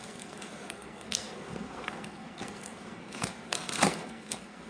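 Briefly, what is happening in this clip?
Plastic courier mailer bag crinkling and rustling as it is handled and torn open by hand.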